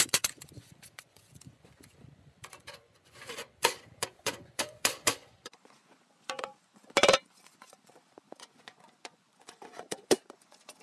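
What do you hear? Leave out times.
Metal clanks and rattles of a folding sheet-metal tent stove being handled: chimney pipe sections lifted out and set down, and the hinged side panels folded up and fitted together into the stove body. Irregular sharp clinks throughout.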